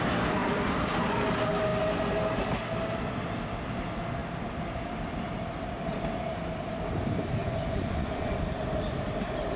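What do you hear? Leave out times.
Taiwan Railway EMU500 electric multiple unit pulling out past the platform, running noise with a traction whine that glides upward in pitch as it gathers speed.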